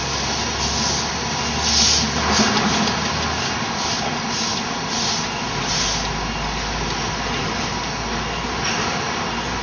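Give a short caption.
Chinese C2 class 0-8-0 narrow-gauge steam locomotive getting under way.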